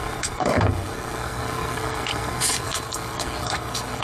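Cooked blue swimmer crab shells being cracked and crunched while eaten, a string of short cracks with a louder crunch under a second in, over a steady mechanical hum.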